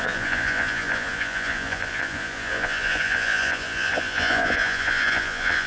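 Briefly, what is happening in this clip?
Mountain bike rolling over a dirt and gravel track, with frequent clicks and knocks from tyres on stones and the bike jolting, over a steady high-pitched buzz.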